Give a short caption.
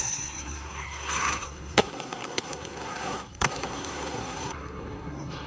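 Aggressive inline skate wheels rolling on asphalt over a steady low rumble.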